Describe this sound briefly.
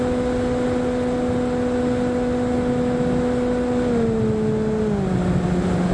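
Electric motor and propeller of an FPV flying wing running with a steady hum, under loud wind rush on the onboard camera's microphone.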